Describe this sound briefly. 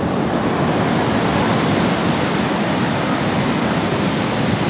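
Steady rush of ocean surf on the beach, mixed with wind.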